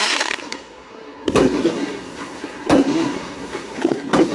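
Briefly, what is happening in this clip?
Consumer firework battery firing aerial shots in sequence.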